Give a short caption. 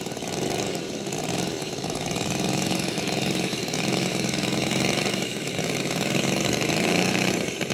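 Saito FG-90R3 three-cylinder four-stroke radial petrol engine on a large RC Focke-Wulf 190, running at low throttle while the plane taxis. Its pitch rises and falls with small throttle changes, and it grows louder as the plane comes closer.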